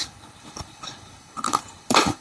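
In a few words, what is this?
fidget toy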